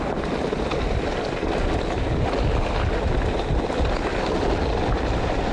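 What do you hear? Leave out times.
Wind buffeting the action-camera microphone: a steady, uneven rumble heaviest in the low range, with a few faint clicks.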